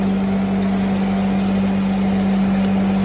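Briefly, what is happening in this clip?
Zinc grinding machine running steadily, with an even, strong hum under a constant hiss of material being ground and small ticks.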